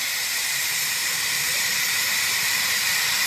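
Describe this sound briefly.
Narrow-gauge steam locomotive hissing loudly as steam blows from its open cylinder drain cocks, starting suddenly.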